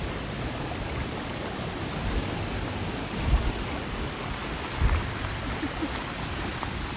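Steady hiss of shallow seawater washing over shoreline rocks. Two brief low thumps come about three and a half and five seconds in.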